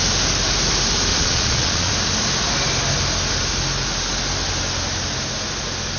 Caminando por la fábrica de cerveza Quilmes (2).